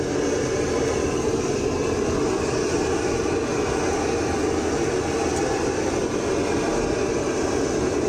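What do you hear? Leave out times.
Handheld gas blowtorch burning steadily, a loud, even rush of flame.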